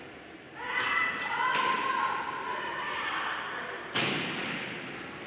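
Broomball play on an indoor ice rink: voices calling out across the ice, light knocks of brooms and ball, and about four seconds in one loud thud that echoes through the arena.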